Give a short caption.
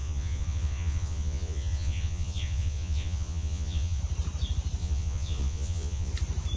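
A steady high insect drone over a low, rapidly throbbing hum, with a few faint short bird chirps scattered through.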